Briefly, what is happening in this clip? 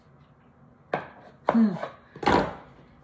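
Metal baking pans and kitchen utensils handled on a countertop.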